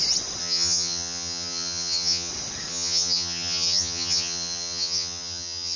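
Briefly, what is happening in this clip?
Dusk forest ambience: a steady high-pitched insect drone with many short chirping calls repeating over it and a soft rising call now and then.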